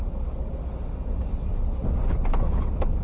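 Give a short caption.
Scania S650 truck's V8 engine running on the move, a steady low rumble heard inside the cab.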